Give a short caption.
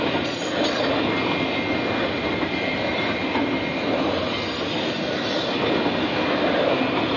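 Union Pacific intermodal freight train's double-stack well cars rolling past at speed: a steady rumble and rattle of steel wheels on rail.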